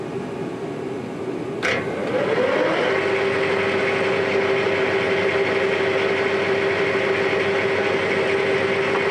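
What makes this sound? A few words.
lathe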